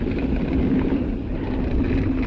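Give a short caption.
Mountain bike descending a gravel trail: tyres rumbling and rattling over loose stones.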